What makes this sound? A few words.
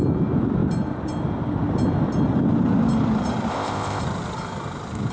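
car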